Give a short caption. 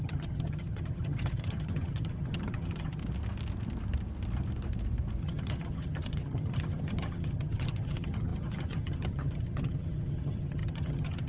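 VW T4 campervan driving on a wet road, heard from inside the cab: a steady low rumble of engine and tyres, with raindrops hitting the windscreen and roof in many sharp taps.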